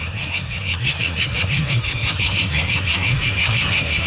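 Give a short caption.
GWR Manor class two-cylinder 4-6-0 steam locomotive working a passenger train, its quick, even exhaust beats over a low rumble growing steadily louder as it approaches.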